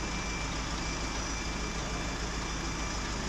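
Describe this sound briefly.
An engine idling with a steady, unchanging drone.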